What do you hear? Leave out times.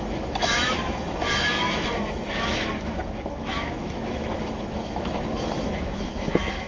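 Jeep Wrangler TJ crawling slowly over a rocky trail, its engine running low and steady.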